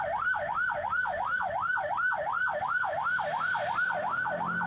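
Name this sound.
ambulance siren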